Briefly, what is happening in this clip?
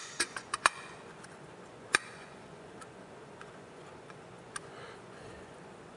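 Metal clips clicking and clinking against an aluminum caliper cover as it is worked onto a truck's brake caliper by hand.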